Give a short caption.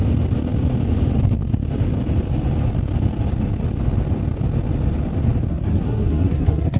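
Steady in-car driving noise: the car's engine and its tyres running on wet asphalt, a continuous low rumble with road hiss.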